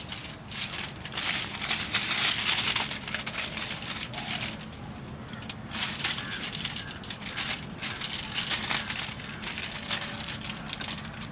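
Aluminium foil crinkling and rustling in irregular bursts as hands handle and rub a raw whole chicken lying on the sheet.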